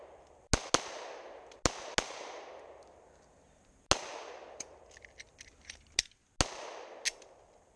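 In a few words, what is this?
pistol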